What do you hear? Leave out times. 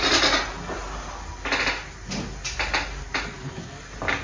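Power wheelchair driving: a low motor hum with scattered clicks and creaks from the chair as it moves.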